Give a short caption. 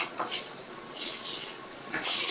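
Paper and thin balsa wood strips rustling and sliding under hands on a cardboard building board, in several short, soft scrapes.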